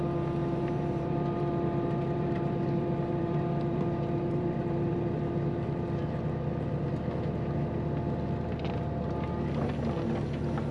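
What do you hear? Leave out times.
Heavy diesel engine running at a steady speed.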